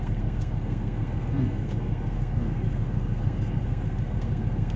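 Semi-truck's diesel engine idling: a steady low hum heard inside the cab.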